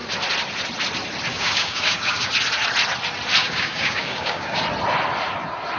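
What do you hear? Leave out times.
Twin JetCat P200 turbojets of a Cri-Cri microjet in flight.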